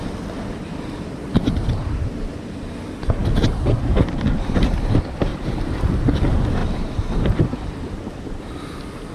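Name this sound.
wind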